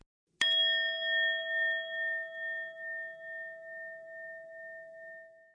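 A metal bell struck once, ringing out with a clear tone that wavers in slow pulses as it fades away over about five seconds. A faint click comes just before the strike.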